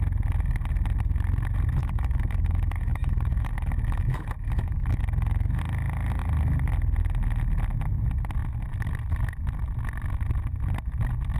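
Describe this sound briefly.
Honda Rancher ATV engine running loud and steady under way, picked up close by a camera on the front rack.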